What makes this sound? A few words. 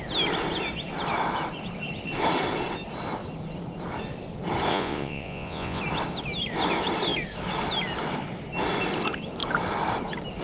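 water splashing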